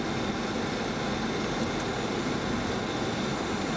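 Steady cockpit noise of a Boeing 737-700 on approach: an even rush of airflow and engine noise inside the flight deck, with a few faint steady tones in it.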